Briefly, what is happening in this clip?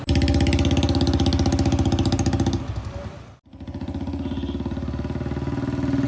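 Motorcycle engine running and revving as the bike pulls away.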